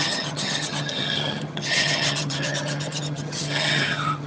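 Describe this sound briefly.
Colored pencil scratching on paper in quick back-and-forth strokes while colouring in an area, with a couple of short pauses.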